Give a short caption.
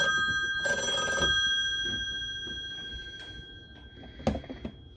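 Western Electric Model 500 telephone's bell ringer.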